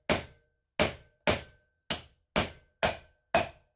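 A hammer strikes a steel driver tool about twice a second, eight sharp metallic blows with a brief ring, driving a new wheel bearing race down into a Land Rover Defender hub until it seats.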